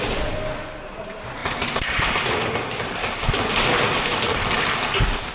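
Rapid airsoft gunfire: a fast, dense run of sharp clicks that starts about one and a half seconds in and stops just before the end.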